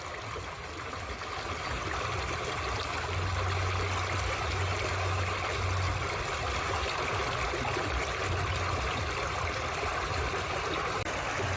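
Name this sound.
stream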